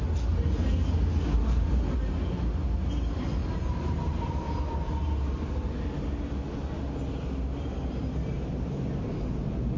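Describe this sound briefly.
MTR M-train (Metro Cammell electric multiple unit) running along the platform behind the screen doors: a steady, deep rumble of wheels on rail and traction gear.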